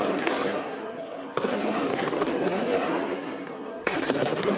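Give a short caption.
Aerial fireworks display: a dense, continuous barrage of shell bursts and crackling, with the sound cutting and jumping in level abruptly several times.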